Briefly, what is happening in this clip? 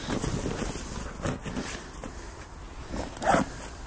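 A bag's zipper being pulled open and hands rummaging through the fabric bag, in irregular rustling and scraping strokes.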